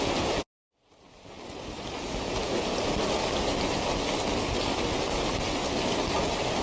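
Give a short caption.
Steady rain falling, a dense even hiss.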